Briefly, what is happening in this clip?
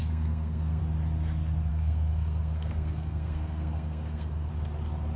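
Steady low engine hum.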